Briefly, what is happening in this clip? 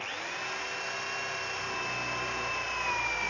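Corded electric drill with a 20 mm spade bit boring a hole through a wooden sliding wardrobe door. The motor runs steadily at high speed.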